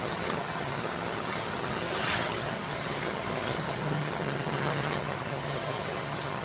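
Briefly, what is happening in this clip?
Steady background hiss.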